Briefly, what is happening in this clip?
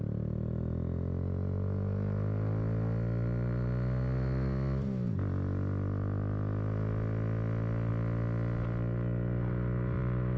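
Kawasaki Z125's single-cylinder four-stroke engine pulling through the gears under way. Its note climbs steadily between shifts and drops sharply at each of four gear changes.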